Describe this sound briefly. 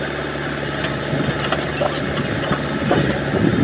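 JCB 3DX backhoe loader's diesel engine running steadily as the backhoe works. Now and then there is a burst of rattling as soil and stones pour from the bucket into a tractor trolley, and a few sharp knocks.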